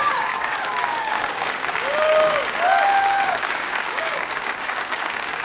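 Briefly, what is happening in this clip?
A theater audience applauding steadily.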